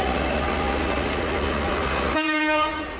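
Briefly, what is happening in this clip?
V/Line N-class diesel locomotive, with its EMD 12-645 two-stroke engine running under load as it pulls a passenger train out of the platform.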